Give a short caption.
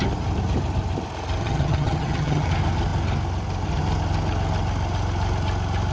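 Massey Ferguson backhoe loader's engine running while the front loader pushes dirt.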